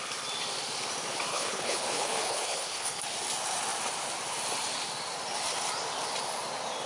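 Steady outdoor background noise, with a few faint high chirps and two small clicks a little over two and a half seconds in.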